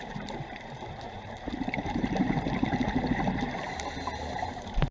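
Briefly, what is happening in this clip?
Scuba diver breathing through a regulator underwater.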